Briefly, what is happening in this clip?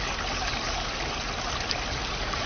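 Steady trickle of running water, like a small stream.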